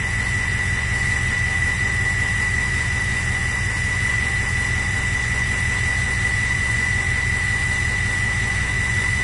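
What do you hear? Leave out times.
Ford 6.0 Powerstroke V8 turbodiesel running steadily, heard at the tip of its 4-inch turbo-back exhaust, with a steady high-pitched whistle over the engine rumble.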